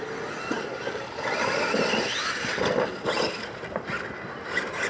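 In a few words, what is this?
RC monster truck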